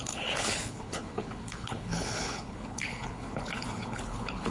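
Chopsticks and a plastic spoon working saucy glass noodles in a foil hot pot tray: scattered wet clicks and squelches, a short hiss about two seconds in, and a sharper click about three seconds in.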